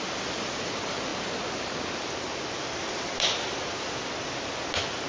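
Steady background hiss, broken twice by a sharp click about a second and a half apart; the clicks are by far the loudest sounds.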